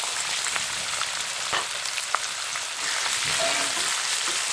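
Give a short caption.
Freshly added chopped onions sizzling in hot oil in a wok: a steady hiss with a few small crackles.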